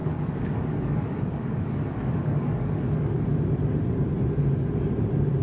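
Steady low drone of airliner cabin noise in flight, inside an Airbus A220-300.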